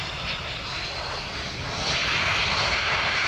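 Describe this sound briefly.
Bombardier CRJ regional jet's twin turbofan engines roaring on its landing roll.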